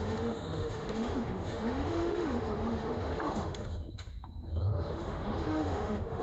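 Electric motor and geared drivetrain of an Austar SCX10 II clone 1/10-scale RC rock crawler whining as it crawls over rocks. The pitch rises and falls as the throttle is worked, with a short drop about four seconds in.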